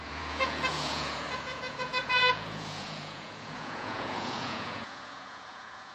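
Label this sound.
vehicle horn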